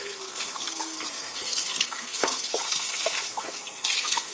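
Water running and splashing in a kitchen sink as a raw turkey is rubbed and washed by hand, with a steady rush of water and scattered small splashes and plops.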